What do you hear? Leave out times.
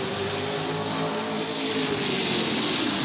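A pack of pickup-style race trucks racing past together, their engines running in a dense overlapping din.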